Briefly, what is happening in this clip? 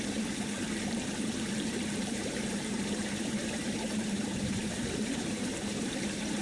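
A steady rushing noise, like running water, with a low hum beneath it.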